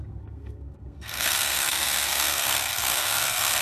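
Milwaukee M12 cordless ratchet running steadily for about three seconds, starting about a second in, spinning out a thermostat housing bolt.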